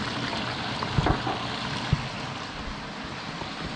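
Sauce and garlic sizzling steadily in hot oil in a wok over a gas burner, with two dull knocks about a second and two seconds in.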